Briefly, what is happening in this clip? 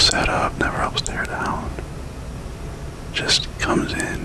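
A man whispering close to the microphone in short, breathy phrases with pauses between them.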